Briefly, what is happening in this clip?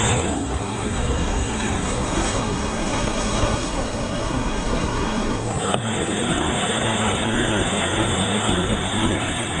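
Whitewater rapids rushing and splashing loudly and steadily right around a kayak as it paddles through them.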